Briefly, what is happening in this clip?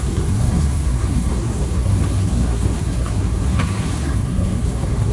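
Breaded chicken pieces deep-frying in hot oil, a steady crackling sizzle. A few light clicks come as a wire spider skimmer lifts pieces out of the pot.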